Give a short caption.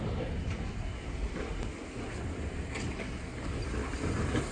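Airport moving walkway running, a steady low rumble with a faint rattle of its treads.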